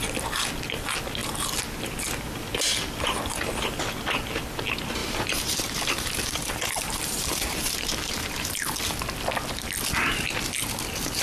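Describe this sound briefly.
Close-miked crunching and chewing of breaded fried cheese sticks: crisp bites into the crust and chewing.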